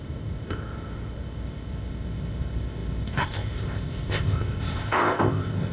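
Steel chisels being handled and set down on a wooden workbench: a few faint clicks, then one louder clink a little after five seconds in, over a faint low hum.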